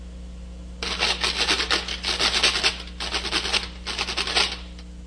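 Hand kitchen grater scraped rapidly, in three runs of quick rasping strokes starting about half a second in: a long run, then two shorter ones.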